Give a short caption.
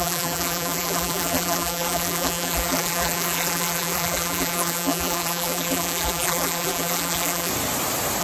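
Tiered waterfall cascading over rock ledges into a pool: a steady, unbroken rush of falling water.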